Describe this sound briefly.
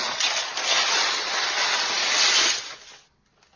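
Dry jumbo pasta shells pouring out of a cardboard box into a disposable aluminium foil pan.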